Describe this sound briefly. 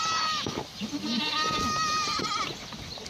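Black goats bleating around a feed tub.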